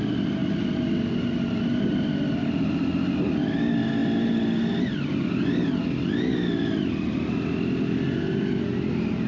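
Several superbike engines idling together in a steady drone, with quick throttle blips whose pitch swoops up and back down a little past the middle and again near the end.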